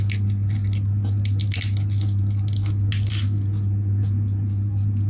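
Raw cabbage being chewed and its leaves torn by hand: a few crisp crackles, loudest about one and a half seconds in, over a steady low hum.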